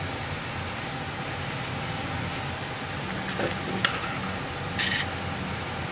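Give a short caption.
Steady hiss and low hum of room noise.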